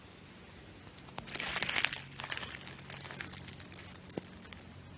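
Dry fallen leaves crackling and rustling in a run of short crunchy crackles. They start about a second in, are loudest around two seconds, and thin out before the end.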